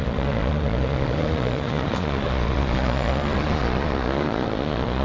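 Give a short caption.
Tipper lorry with a loader crane driving past close by.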